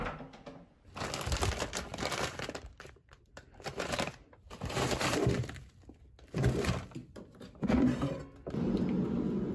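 Plastic food packaging crinkling and rustling as it is handled, a bag of frozen broccoli florets among it, in several short bursts with brief silences between. A single thud about seven and a half seconds in is the loudest sound.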